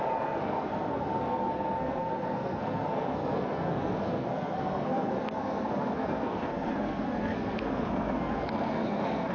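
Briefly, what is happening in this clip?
Tatra T3 tram running along the rails just ahead, a dense rough rumble and rattle throughout.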